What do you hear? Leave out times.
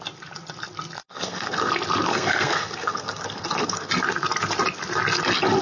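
Koi fish curry gravy bubbling and spitting as it simmers in a kadai.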